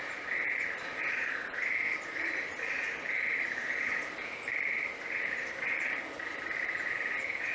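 A small animal calling steadily in the woods: short buzzy chirps on one pitch, repeated about twice a second, merging into a longer run near the end.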